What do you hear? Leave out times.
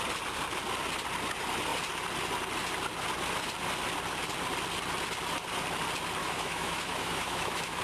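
Water gushing steadily from a tubewell's outlet pipe and splashing into a concrete tank, with a steady low hum beneath.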